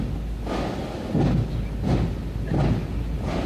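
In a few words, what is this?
drum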